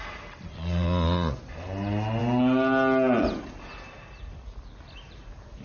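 Holstein dairy cow mooing twice in a barn: a short moo, then a longer, louder one whose pitch drops as it ends. Faint barn background after.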